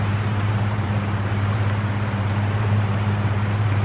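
Steady rushing hiss of creek water with a constant low hum over it; the hum stops abruptly at the end.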